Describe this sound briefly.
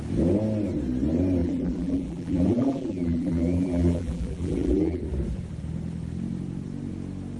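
Motorcycle engine revved again and again, its pitch climbing and dropping with each twist of the throttle.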